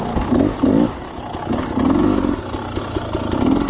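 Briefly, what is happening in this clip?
KTM 300 XC-W two-stroke dirt bike engine pulling at low speed.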